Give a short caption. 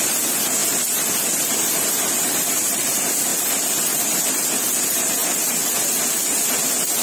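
Weaving looms running: a loud, steady mill din with a high hiss on top, without let-up.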